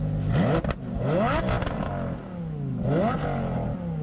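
Lamborghini Huracán's V10 engine idling and being revved three times in quick succession, the pitch climbing sharply and falling back each time before it settles to a steady idle.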